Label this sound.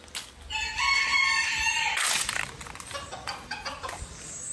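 rooster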